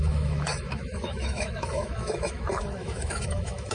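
Shovel blade scraping and knocking on concrete as storm debris is scooped out of a roadside drain: about six short, sharp knocks spread over the few seconds, over a low rumble that fades in the first second.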